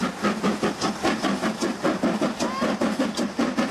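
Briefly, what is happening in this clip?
BR Standard Class 4 2-6-4T steam tank locomotive working a train, its exhaust beating in a steady, even rhythm that grows louder as it approaches and passes.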